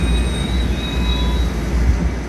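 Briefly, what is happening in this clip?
Metro-North commuter train rolling past the platform.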